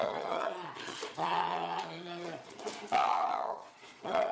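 Small white dog growling and barking in four loud bouts, each lasting up to about a second.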